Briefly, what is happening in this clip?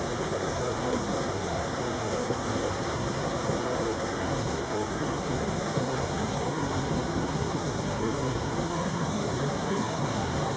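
Steady rushing of running water, an even noise that does not change.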